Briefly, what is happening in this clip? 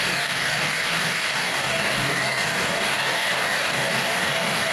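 3D printer with an E3D hotend printing PLA.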